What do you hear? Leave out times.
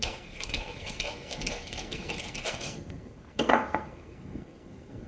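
Hand deburring tool scraping metal out of the inside rim of a Taiwanese 50 NTD coin ring in quick, high-pitched strokes.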